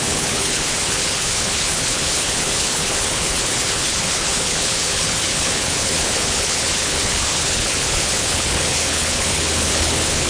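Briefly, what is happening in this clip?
Heavy wind rushing over an exterior, tail-mounted camera on a high-wing single-engine light plane during its takeoff roll and climb, with the engine and propeller's steady low hum underneath.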